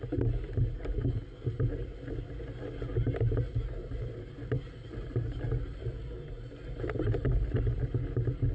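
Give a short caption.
Wind rumble and choppy harbour water slapping against the hull of a moored floating vessel, with many short knocks.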